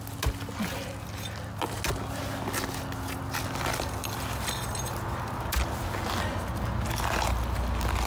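Hand tool scraping at a dense mat of tree roots and crumbled concrete in a failed septic distribution box, with several sharp knocks spread through it and a steady low hum underneath. The roots have completely blocked the box.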